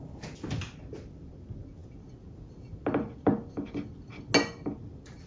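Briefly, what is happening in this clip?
Glass flower vases handled and set down on a kitchen countertop: a handful of short glassy knocks and clinks.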